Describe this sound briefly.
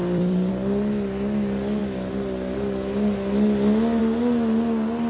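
Diesel pickup truck engine at high revs under heavy load, pulling a weighted sled. The engine note holds high and climbs slowly, wavering as it goes.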